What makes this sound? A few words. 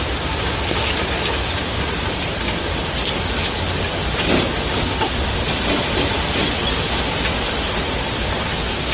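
rain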